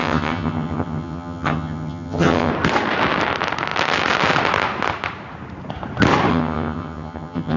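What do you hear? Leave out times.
Aerial fireworks going off: an irregular series of sharp bangs and crackles.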